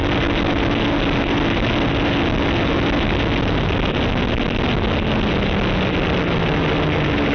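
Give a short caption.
Snowmobile engine running under way, loud on the microphone.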